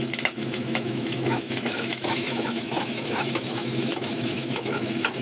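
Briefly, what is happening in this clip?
A fork whisking beaten eggs in a bowl, making rapid clicks, over a steady low hum.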